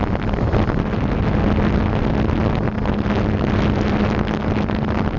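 Small camera helicopter's rotors humming steadily, with wind rushing over the microphone.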